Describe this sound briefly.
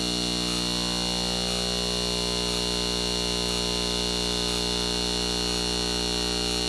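Steady electrical hum made of many unchanging tones.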